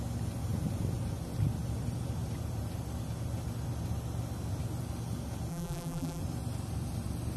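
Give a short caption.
Truck engine idling steadily, with a constant hiss of escaping air from an air leak in the engine compartment.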